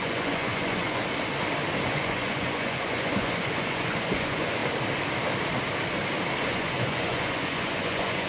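Forest stream rushing steadily over rocks and small cascades.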